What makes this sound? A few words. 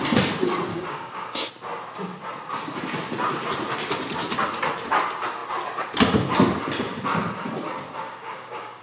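dog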